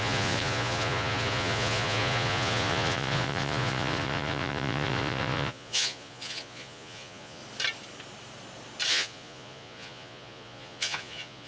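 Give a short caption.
Compact tractor engine running steadily while its front loader dumps fill.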